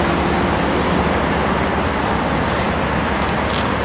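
City street traffic: a van and a car drive past with an engine hum that rises slightly in pitch and fades out about two seconds in, leaving a steady wash of traffic noise.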